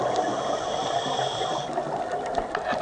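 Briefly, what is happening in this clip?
Scuba diver breathing through a regulator, heard underwater.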